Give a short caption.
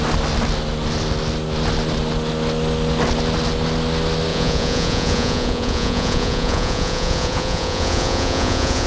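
Lambretta SX200 scooter's single-cylinder two-stroke engine, kitted with a Monza 200 cylinder and breathing through a JL3 snail expansion exhaust, running steadily under way, its pitch creeping slowly upward, with wind on the microphone.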